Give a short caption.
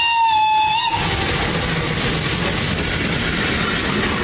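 German class E94 'Crocodile' electric locomotive approaching with a rumble.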